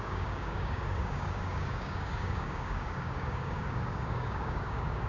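Steady road traffic noise: cars, vans and trucks passing on a multi-lane road, a continuous hum of tyres and engines with no single vehicle standing out.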